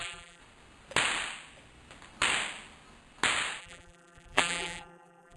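A boy slapping himself hard with an open hand, six sharp smacks about once a second, each with a brief hissy tail.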